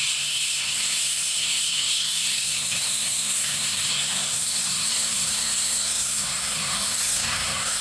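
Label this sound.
helicopter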